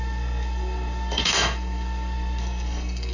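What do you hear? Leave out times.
Steady low hum, with a few light clicks and taps from fly-tying tools being handled as the thread is tied off at the hook.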